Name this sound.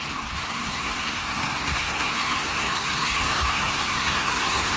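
firework fountain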